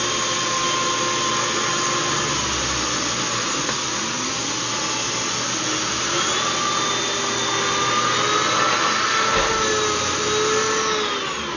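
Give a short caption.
Dyson Cinetic Big Ball canister vacuum running with a DC23 air-driven turbo nozzle on carpet: a steady high whine over rushing air, with tones that slide up and down.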